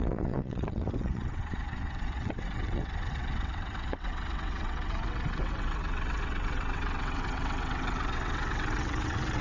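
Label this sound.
tractor engine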